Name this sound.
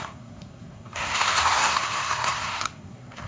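toy car motor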